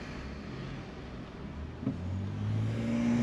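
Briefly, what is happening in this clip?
Engine of a car towing a caravan, heard from inside the car: it runs low.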